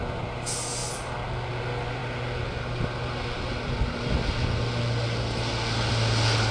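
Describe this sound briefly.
Lockheed C-130 Hercules four-engine turboprops at takeoff power during the takeoff roll: a steady, loud propeller drone with a low hum beneath a broad roar.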